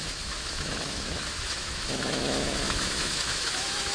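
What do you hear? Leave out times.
Cat chewing raw fish close to the microphone.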